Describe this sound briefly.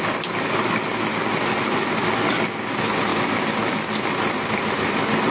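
Steady mechanical hum over a constant rushing noise.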